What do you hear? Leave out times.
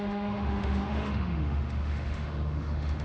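An engine hums steadily.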